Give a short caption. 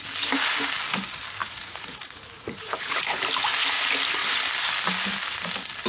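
Curry frying in hot oil with a loud sizzle and a utensil knocking and scraping in the pan while it is stirred.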